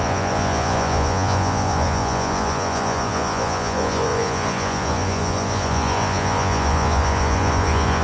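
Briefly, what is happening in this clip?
A cricket trilling steadily, a continuous high pulsing note, over the even hiss of a gas burner heating a pot of curry.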